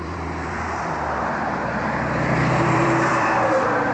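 Highway tractor-trailer traffic: truck engine and tyre noise building up, loudest about three seconds in, with an engine note sliding down in pitch near the end as a truck goes by.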